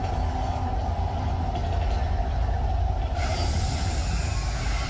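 Mirage volcano eruption effect: a steady deep rumble throughout, and about three and a half seconds in a sudden rushing hiss as the gas-fired flame jets burst up.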